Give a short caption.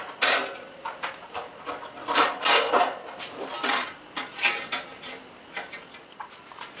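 Irregular clicks, rattles and knocks of an IMAC Cova 42 bird cage's wire panels and clear plastic parts being handled and fitted together during assembly, with a few sharper knocks among them.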